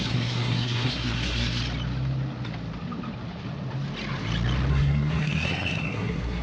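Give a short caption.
Tank engine running with a steady low drone as the tank moves forward.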